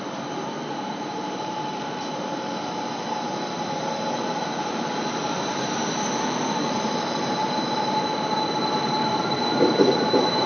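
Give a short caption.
ODEG Stadler KISS double-deck electric multiple unit pulling out and accelerating past: a steady electric traction whine with a tone rising as it gathers speed, wheels clattering over rail joints, louder as the cars pass.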